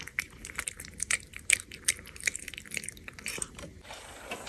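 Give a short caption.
A cat chewing dry kibble.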